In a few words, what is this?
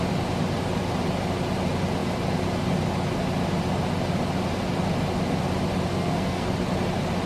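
machine drone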